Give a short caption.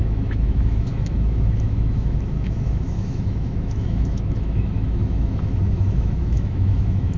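Freight train rolling past a road crossing, heard from inside a stopped car as a steady low rumble.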